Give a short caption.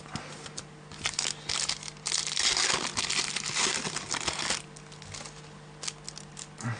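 A trading-card pack being torn open, its wrapper crinkling.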